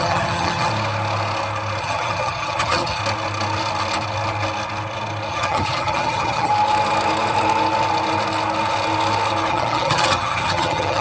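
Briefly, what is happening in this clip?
Miniature park-railway train running along its narrow-gauge track, heard from on board: a steady mechanical running noise with a low hum and a whine, and a few sharp clicks.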